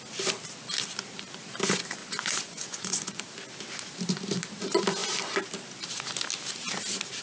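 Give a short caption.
A sheet of origami paper being folded and creased by hand: irregular rustling with short, crisp crackles as fingers press the creases flat. This is the pre-creasing of the square base.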